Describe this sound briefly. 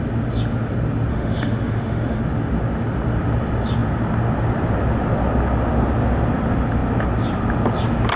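Hook pick and tension wrench working the pin-tumbler cylinder of a Master Lock Lockout series lock.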